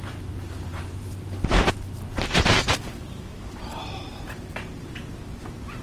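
Two loud knocks or clunks a little under a second apart, the second longer, over a steady low hum.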